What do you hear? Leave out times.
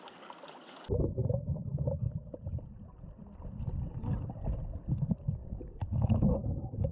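Shallow stream rushing over rocks.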